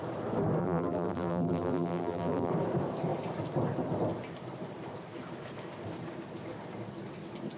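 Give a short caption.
Thunderstorm with steady heavy rain and repeated rolls of thunder.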